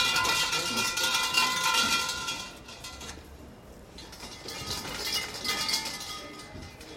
Jōnai, Kokurakita Ward, Kitakyushu, Fukuoka, Japan - New Year's Day Prayers Before Yasaka Shrine
New Year's Day Prayers Before Yasaka Shrine
福岡県, 日本, 1 January